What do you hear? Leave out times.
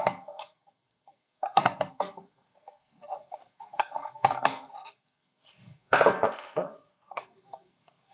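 Hand work on the Gotek floppy emulator's plastic case: a small screwdriver backing out the case screws, with intermittent scrapes, clicks and small clattering taps of screws and plastic, coming in short bursts with brief pauses.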